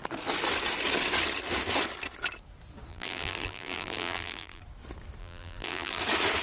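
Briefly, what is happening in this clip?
Ice cubes clattering and crunching in a canvas bucket cooler as cans and glass bottles are pushed down into them, in irregular bursts with clinks of glass.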